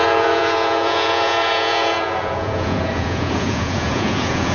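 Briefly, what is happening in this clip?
Norfolk Southern diesel freight locomotive approaching with a low rumble.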